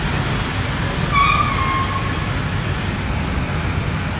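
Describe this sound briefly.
Steady outdoor background noise with a low rumble and faint distant voices.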